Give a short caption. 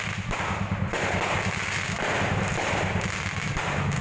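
Aerial fireworks going off overhead: a rapid, continuous run of bangs and crackles over a steady low rumble.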